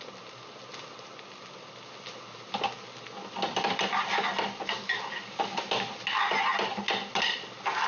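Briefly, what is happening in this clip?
Metal spoon stirring and scraping biryani rice in an aluminium pan.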